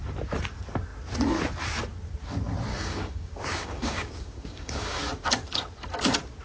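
Scrapes, scuffs and knocks of heavy sawn American chestnut slabs being shifted and slid by gloved hands, in short irregular bursts over a low steady hum.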